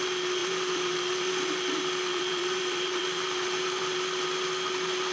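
Small electric food processor running steadily with a constant whine, grinding garlic and onion with a little oil and salt into a seasoning paste. Near the end it is switched off and the whine falls away as the blade spins down.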